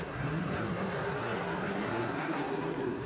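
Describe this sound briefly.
Toyota Land Cruiser 70 series engine pulling the truck up a dirt slope, its revs rising and falling as the driver works the throttle.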